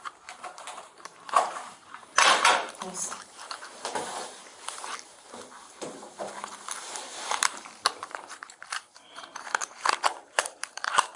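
Nitrile-gloved hands handling a small clear plastic packet right at the microphone: irregular crinkling and clicking of plastic and glove rubbing, loudest about two seconds in.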